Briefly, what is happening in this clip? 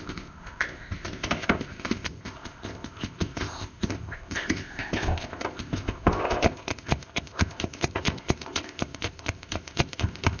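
Paintball markers firing: scattered pops throughout.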